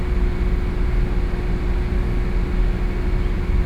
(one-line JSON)
{"title": "Jiaosi Township, Yilan County - Local Train", "date": "2013-11-07 13:50:00", "description": "from Yilan Station to Jiaoxi Station, Binaural recordings, Zoom H4n+ Soundman OKM II", "latitude": "24.80", "longitude": "121.77", "altitude": "5", "timezone": "Asia/Taipei"}